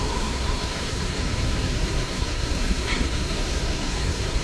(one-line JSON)
{"title": "SBG, Puigneró, antigua fábrica - Noche, silencio", "date": "2011-08-10 01:00:00", "description": "Silencio de madrugada en una de las grandes naves de la antigua fábrica Puigneró. Unas minúsculas gotas de agua y los crujidos del propio edificio reverberan en todo el espacio, ahora vacío y casi en ruinas.", "latitude": "41.98", "longitude": "2.18", "altitude": "882", "timezone": "Europe/Madrid"}